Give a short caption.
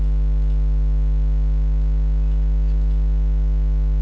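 A steady low electrical mains hum with a stack of overtones, unchanging throughout, with a few faint computer mouse clicks now and then.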